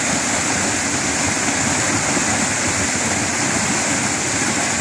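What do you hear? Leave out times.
Waterfall: water pouring down a rock face and splashing onto the rocks below, a steady rush that does not change.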